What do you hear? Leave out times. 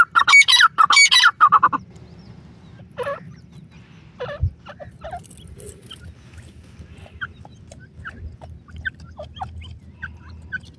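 Grey francolin (teetar) calling.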